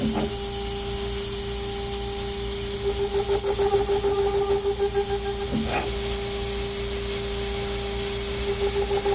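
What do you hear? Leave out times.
CNC router spindle running with a steady whine while a small drill bit drills a row of holes into an aluminium plate.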